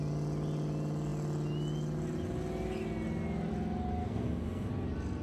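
A big Class A motorhome's engine under hard acceleration as it launches down a drag strip. The note holds steady for about two and a half seconds, then drops and roughens as it pulls away.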